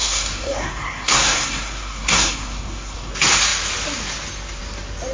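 A blade chopping into the crown of a coconut palm: three sharp chops about a second apart, each trailing off briefly.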